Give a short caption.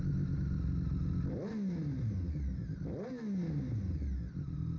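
Triumph Street Triple 765's three-cylinder engine through a Zard short stainless slip-on exhaust.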